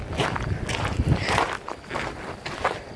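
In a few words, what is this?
footsteps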